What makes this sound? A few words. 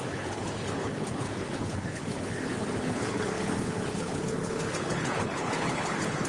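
typewriter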